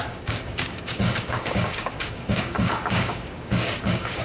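Soft thumps, about two a second, of hands pressing graham cracker crumbs down into a metal springform pan on a stone counter, packing the cheesecake crust.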